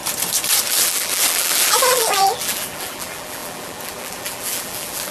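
Clear plastic wig bag crinkling and rustling as it is opened and the wig is pulled out, stopping about two and a half seconds in. Near the end of the crinkling there is a short, wavering voice-like sound.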